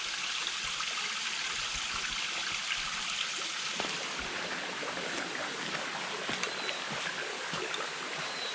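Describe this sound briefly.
Shallow creek water trickling and running over rock shelves, a steady flowing sound.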